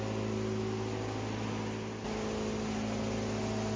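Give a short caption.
Steady, loud machine hum from motor-driven shop equipment running, with a deep hum and a few higher overtones.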